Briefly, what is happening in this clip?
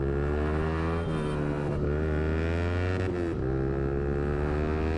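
Motorcycle engine and exhaust under way.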